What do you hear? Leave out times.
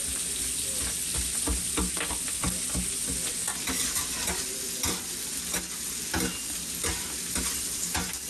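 Food sizzling on a flat iron griddle while metal spatulas stir and strike it.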